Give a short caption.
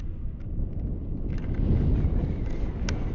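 Rushing air of a paraglider in flight buffeting an action camera's microphone, a loud low rumble that swells and eases in gusts, with a few brief sharp clicks.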